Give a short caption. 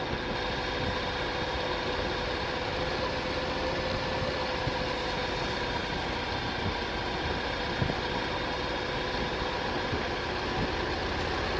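Triumph Thunderbird motorcycle engine running at a steady cruise, its pitch drifting slightly with road speed, over a steady rush of wind and tyre noise on wet tarmac.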